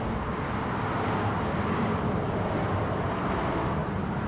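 Steady hiss of highway traffic, tyres on pavement blending into one even noise with no single vehicle standing out.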